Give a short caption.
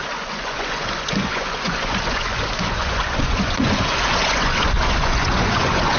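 Water lapping and splashing around a bamboo raft moving along a river, with occasional sharp knocks.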